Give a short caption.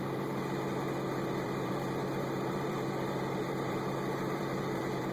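Caterpillar 3412 V12 diesel engine running steadily at constant speed, driving a generator whose output is being set to 60 Hz and 480 V.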